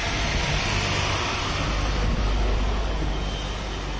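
A road vehicle's engine rumbling close by, its sound swelling to a peak about two and a half seconds in and then easing off.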